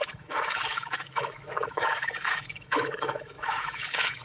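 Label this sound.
mud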